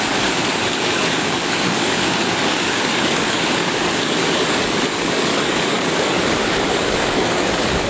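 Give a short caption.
Fast water rushing steadily through a drainage ditch at a road culvert outlet, a strong current at moderate flow.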